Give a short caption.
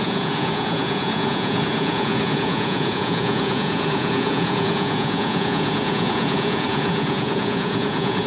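Robinson R66 helicopter's Rolls-Royce RR300 turboshaft engine running on the ground with the main rotor turning: a loud, steady high turbine whine over the even beat of the rotor blades.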